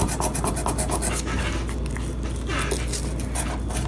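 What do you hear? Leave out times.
Sandpaper scrubbing back and forth on the steel slide of a Taurus 709 Slim pistol, in quick scratchy strokes, stripping off the black finish to bare metal.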